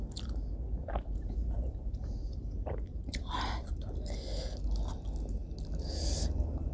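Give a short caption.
Close-miked chewing and slurping of soup, with metal spoon and fork clicking against a ceramic bowl now and then.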